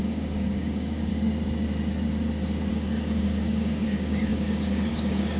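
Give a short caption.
Class 66 diesel locomotive approaching, its 12-cylinder two-stroke EMD engine giving a steady low drone that grows a little louder.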